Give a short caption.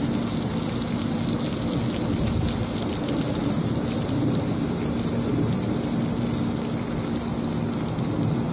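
Steady sizzling hiss of food frying on a hot flat-top griddle, with a low steady hum underneath.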